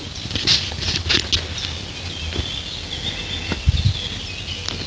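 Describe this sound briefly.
Footsteps and phone handling noise while walking over dry, crumbly field soil.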